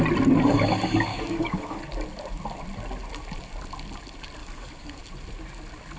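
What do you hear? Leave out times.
Scuba diver's exhaled breath bubbling out of a regulator underwater.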